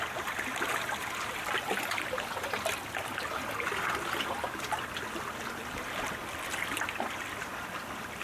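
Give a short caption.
Steady splashing and trickling of water, with many small irregular splashes.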